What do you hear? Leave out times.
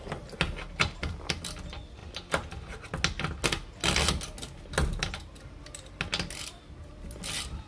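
Hand ratchet with a 10 mm socket clicking in quick irregular runs as it loosens the bolts of a plastic oil-drain access door in a car's undertray.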